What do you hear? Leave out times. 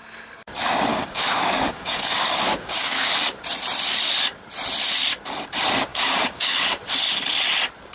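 Wood being worked on a spinning wood lathe: a scraping hiss of tool or abrasive on the turning blank, in many short stretches of uneven length.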